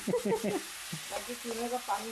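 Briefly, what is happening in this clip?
Beef mince and onions frying in a karahi with a steady sizzle as they are stirred.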